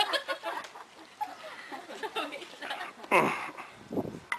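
Table tennis play with voices: a loud falling cry about three seconds in, and sharp clicks of a ping pong ball against paddles and table near the end.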